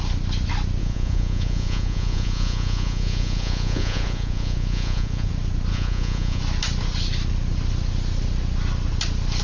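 Steady low electrical hum from a sewer inspection camera rig, with faint handling rustles and two sharp clicks, about seven and nine seconds in, as the camera's push cable is drawn back through the pipe.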